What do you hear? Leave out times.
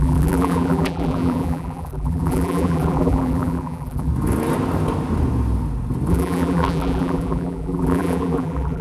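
Mansory Range Rover SV's 4.4-litre V8 running, heard at the exhaust.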